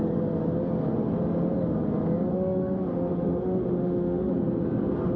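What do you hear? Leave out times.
Motorcycle engine running at road speed.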